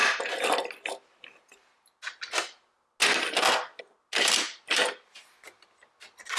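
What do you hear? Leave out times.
Small toy cars and trucks clattering out of a plastic toy car-transporter truck and down its ramp onto a tabletop: about five separate bursts of rattling and knocking.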